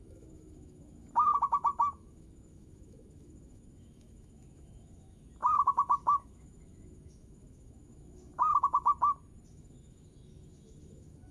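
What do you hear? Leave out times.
Zebra dove (perkutut) cooing.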